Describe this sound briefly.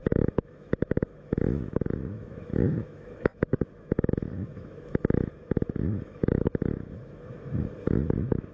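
Swimming pool water heard from underwater: a muffled, low churning with irregular thumps and gurgling surges.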